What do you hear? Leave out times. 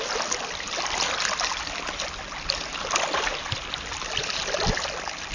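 Seawater lapping and sloshing in a steady wash with slow swells.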